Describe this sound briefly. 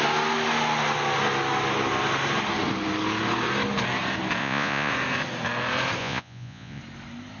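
Four-wheel-drive engines revving hard on a steep, rutted sand climb, with tyres spinning and throwing dirt.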